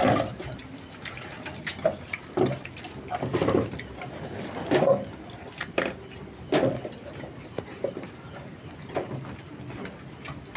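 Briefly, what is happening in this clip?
Steady high-pitched chirring of night crickets, with irregular clicks and knocks from papaya pieces being handled in a metal bowl and set into a wooden cage tray.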